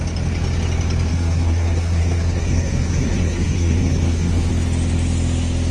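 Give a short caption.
Massey Ferguson 1035 DI tractor's three-cylinder diesel engine running steadily under load, driving a multicrop thresher whose drum and fans whir along with it.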